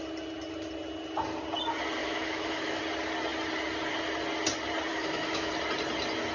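An electric workshop power tool or machine running steadily, getting noisier about one and a half seconds in as work starts, with a few sharp clicks near the middle and end.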